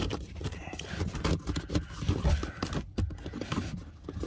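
Irregular plastic clicks, knocks and scraping as a cabin air filter is pushed up into its housing under an Audi A6 C7's dashboard, with a louder knock about two and a half seconds in.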